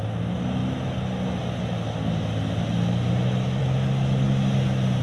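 Floodwater rushing over a submerged road causeway, with the steady drone of motorcycle engines riding through the water, growing slightly louder near the end as they come closer.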